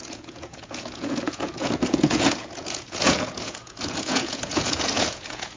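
Plastic wrapping crinkling and rustling in irregular bursts as it is handled, dying down near the end.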